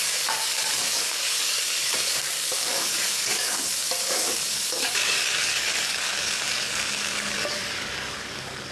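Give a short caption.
Hakka noodles stir-frying in a wok: a steady sizzle, with a spatula tossing the noodles and now and then clicking against the pan.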